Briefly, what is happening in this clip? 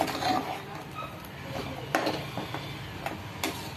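Steel ladle stirring thick curry in an aluminium pressure cooker, with several sharp knocks of the ladle against the pot, over a steady low hum.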